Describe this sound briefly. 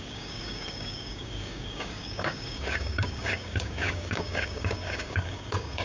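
Hands kneading wet roti dough of flour and grated coconut in a clay pot, giving sharp sticky slaps and squelches.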